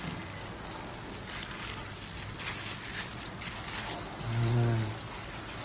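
Soft clicks and rustles of hands coating chicken pieces in flour over a steady hiss, with a brief low hum of a voice about four and a half seconds in.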